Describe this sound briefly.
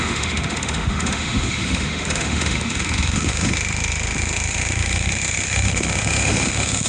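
Farmtrac 60 tractor's diesel engine working steadily under load as it pulls a harrow, heard from a distance as a steady drone.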